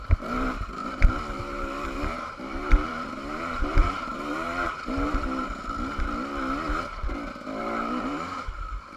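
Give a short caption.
KTM 300 two-stroke dirt bike engine revving up and down over and over while riding a bumpy dirt trail, with knocks from the track.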